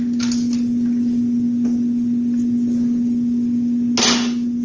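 Objects being moved about on a cluttered workbench, with one sharp clink of something hard set down about three and a half seconds in, a few faint rustles, and a steady low hum underneath.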